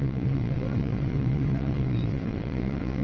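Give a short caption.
Cabin noise of a Boeing 737-800 rolling out on the runway after touchdown: a loud rumble of its CFM56 engines and the rolling aircraft.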